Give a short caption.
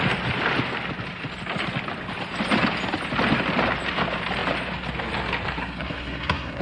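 Horse-drawn wagon rolling in over a dirt yard with horses walking alongside, hooves clopping and the wagon rattling in an irregular crackle.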